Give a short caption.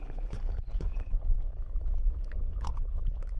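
A dog and a man scuffling and treading on grass over a strong low rumble.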